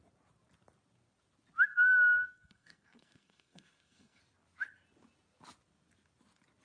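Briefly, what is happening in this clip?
Small Lhasa Apso dogs on a tiled floor: several short, high whistling calls.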